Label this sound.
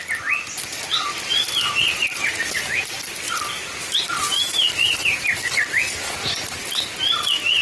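bird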